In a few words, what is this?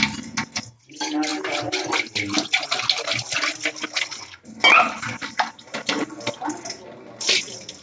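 water tap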